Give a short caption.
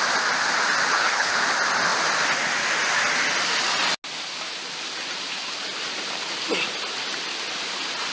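Heavy hail and rain pouring down in a dense, steady hiss of countless impacts.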